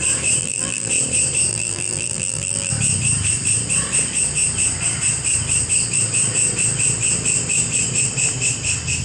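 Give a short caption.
Night-time chorus of crickets and other insects.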